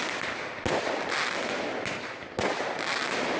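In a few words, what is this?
fireworks cake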